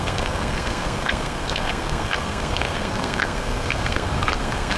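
Labrador chewing a whole raw fish: faint, irregular crunching clicks of teeth on fish and bone, one sharper crunch about three and a half seconds in.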